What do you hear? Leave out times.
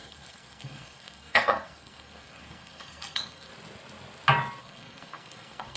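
A spatula stirring and scraping a thick beef curry around a wok, in irregular scrapes and knocks that come in busier runs, with the curry sizzling in the pan.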